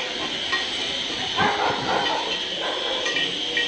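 A dog barks briefly about one and a half seconds in, over a steady background hiss.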